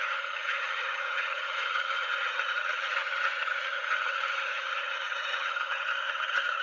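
Handheld MAPP gas torch burning with a steady hiss while it heats a copper refrigerant-pipe joint on a fridge compressor for soldering.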